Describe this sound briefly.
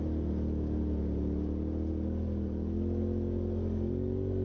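Polaris RZR Turbo side-by-side's engine running at a steady, loud cruise from inside the open cab.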